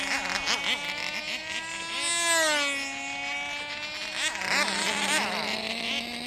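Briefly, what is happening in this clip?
Small two-stroke model aircraft engines on control-line racing models running flat out as the planes circle.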